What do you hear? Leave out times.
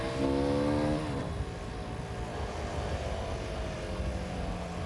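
Aprilia SX125 supermoto's 125 cc single-cylinder four-stroke engine running while riding.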